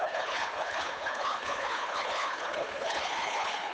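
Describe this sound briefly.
A group of teenage girls cheering and shouting together in high voices, loud and unbroken, in the celebration of a championship win.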